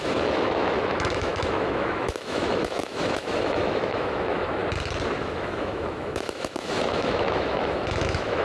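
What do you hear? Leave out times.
Aerial firework shells bursting in a rapid, irregular series of sharp bangs and pops.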